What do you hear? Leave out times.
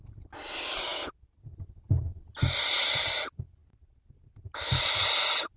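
Barn owl nestlings giving rasping, hissing 'snore' calls, the food-begging call of barn owl chicks.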